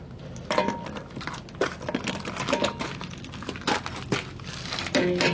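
Ratchet head of a long heavy-duty torque wrench clicking and clinking on semi-truck lug nuts as it is fitted and swung into position: a run of sharp, irregular metal clicks, some with a brief ring.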